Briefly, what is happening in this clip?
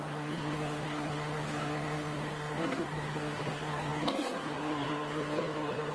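Polamco 25" x 60" engine lathe running under power: a steady hum with a busy whir from the headstock gearing as the chuck spins.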